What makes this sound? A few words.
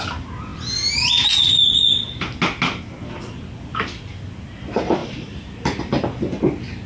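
blender jar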